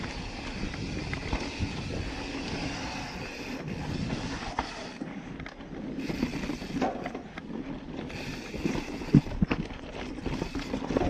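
Yeti SB5 full-suspension mountain bike rolling down a dirt singletrack: steady tyre noise on the trail with frequent small rattles and knocks from the bike over bumps, and one sharper knock about nine and a half seconds in.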